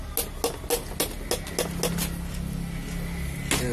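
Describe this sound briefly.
Sharp taps of a hammer handle on a piston crown, driving the piston through a ring compressor into the cylinder bore of a Hyundai Atoz engine block, in several quick runs of taps.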